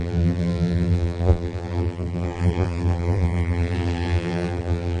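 Distant mud-bog truck engine running low and steady, with wind on the microphone.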